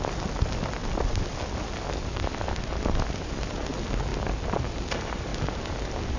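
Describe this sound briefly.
Steady rain: a continuous hiss with many individual drops heard as sharp taps throughout.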